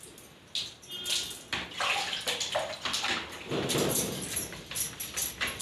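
Water splashing and dripping onto a concrete floor in irregular splats as long wet hair is rinsed and lathered by hand, with a plastic mug dipping into a bucket of water around the middle.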